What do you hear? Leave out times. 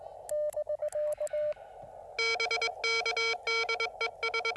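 Morse code (CW) from a ham radio receiver: a slow-sent keyed tone at one steady pitch, heard through a band of receiver static.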